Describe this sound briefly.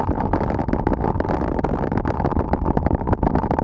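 Steady wind noise on an action camera's microphone as a mountain bike rides a gravel road at about 30 km/h, with tyres rolling on loose gravel underneath. A steady tone just under 1 kHz runs through it.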